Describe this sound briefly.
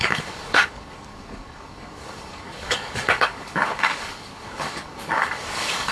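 Rustling of a heavy insulated suit and boots shifting on ice as a person gets up and sits back down.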